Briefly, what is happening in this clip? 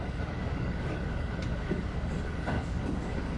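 Inside a limited express train running at speed: a steady rumble of wheels on rail with a constant high whine above it, and occasional sharp clicks from the track.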